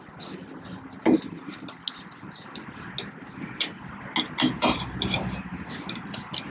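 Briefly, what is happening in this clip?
Hand-turned T25 Torx screwdriver tightening screws into a trailer-connector mounting plate: scattered small clicks and ticks of metal on metal. A few louder knocks break in.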